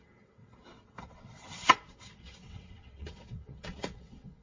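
Handling noise of plastic VHS cassettes on a tabletop: a few light clicks and knocks, the sharpest about two seconds in.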